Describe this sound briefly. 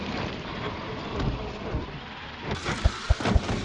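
Traxxas TRX-4 1/10-scale RC crawler's electric motor and gear drivetrain whining, rising and falling in pitch with the throttle, as the tyres crunch over sand and river stones.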